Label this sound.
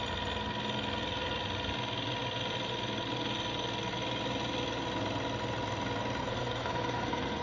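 milling machine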